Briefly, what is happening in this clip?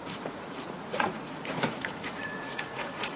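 A dog chewing and tearing at a large raw steak: faint, irregular chewing sounds with sharp clicks scattered throughout.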